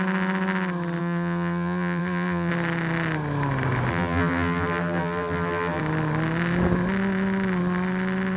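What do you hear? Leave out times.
Quadcopter's electric motors and propellers whining steadily.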